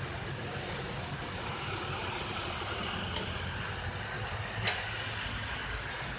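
Road traffic from the street below: a steady rumble and hiss of passing vehicles, with one sharp click about four and a half seconds in.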